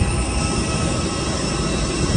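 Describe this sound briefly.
Steady jet aircraft whine on an airport apron: several high, steady tones over a low rumble.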